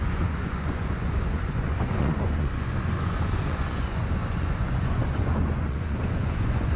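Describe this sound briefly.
Wind buffeting a head-mounted action camera's microphone on a moving scooter, a steady loud rumble, with the scooter's engine and surrounding city traffic beneath it.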